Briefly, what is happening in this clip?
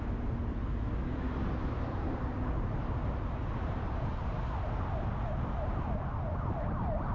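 Car driving through city traffic, with steady road and engine noise.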